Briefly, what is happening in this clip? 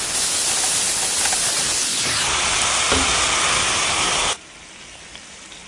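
Chopped onions and ground meat sizzling in a frying pan. The sizzle is loud and even.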